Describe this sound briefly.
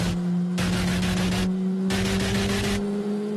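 An engine winding up, its pitch rising slowly and steadily over loud rushing noise.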